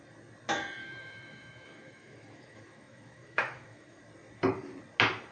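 Kitchenware clinking as hot syrup is ladled from a steel pot into glass jars: four sharp knocks, the first ringing on for about a second, the last three close together near the end.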